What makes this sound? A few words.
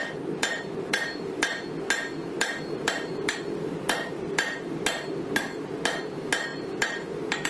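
hammer on anvil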